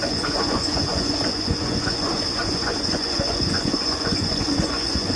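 Dishwasher running its wash cycle: water spraying and splashing against the dishes and tub in an irregular patter, over the pump's steady hum and a steady high whine.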